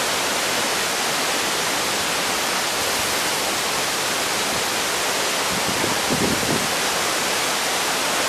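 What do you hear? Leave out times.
Victoria Falls.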